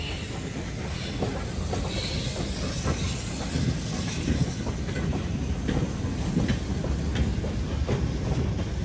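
BR Standard Class 2MT steam locomotive No. 78018 hauling a goods train past, its wagons rumbling along the track with wheel clicks over the rail joints.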